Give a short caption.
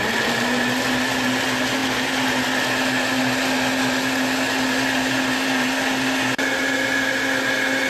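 Personal bullet-style blender starting up and puréeing a sauce of fried vegetables, chile and cream cheese at full speed.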